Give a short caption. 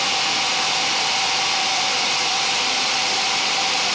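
Sawmill band saw running steadily as its blade rips lengthwise through a johar log: a continuous loud machine noise with a constant whine over hiss.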